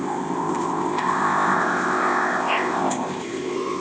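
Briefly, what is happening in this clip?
A passing road vehicle.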